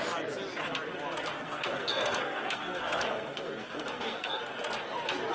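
Crowd chatter with a jukebox's record-changing mechanism clicking several times as it selects and loads a record.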